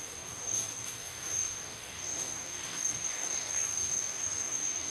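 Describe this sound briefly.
Outdoor ambience.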